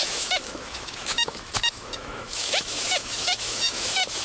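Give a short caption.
Footsteps in cold, dry snow.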